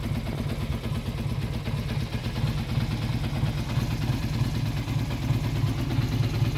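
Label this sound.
motorcycle engine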